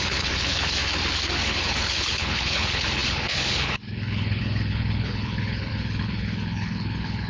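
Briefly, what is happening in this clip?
Firewood burning in a traditional stove under a puttu steamer: a steady hiss with scattered crackles and pops.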